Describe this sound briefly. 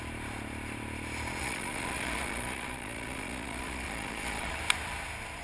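Adventure motorcycle engine running on a gravel climb, its pitch rising and falling as the throttle is worked.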